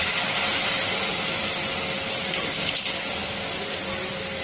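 Drumstick flowers stir-frying in a pan hiss and sizzle as a little water is sprinkled over them by hand to steam them. The hiss slowly dies down.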